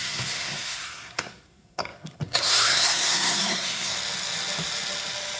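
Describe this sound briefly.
Cordless electric screwdriver backing out two bolts.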